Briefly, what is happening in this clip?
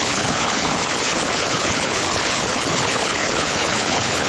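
Heavy rain pouring steadily on foliage: a dense, even hiss.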